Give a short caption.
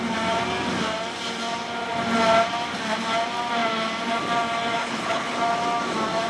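John Deere 7450 self-propelled forage harvester chopping grass for silage, with tractors pulling trailers alongside: engines running under load with a wavering, whining note.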